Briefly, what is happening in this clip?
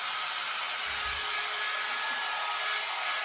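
John Frieda Salon Style 1.5-inch hot air brush running steadily.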